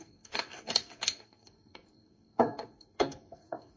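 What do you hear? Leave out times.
Hand spice mill twisted over a saucepan.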